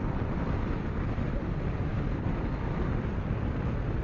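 Steady wind rushing over the microphone on a moving MV Agusta Turismo Veloce 800 motorcycle, mixed with its three-cylinder engine and road noise.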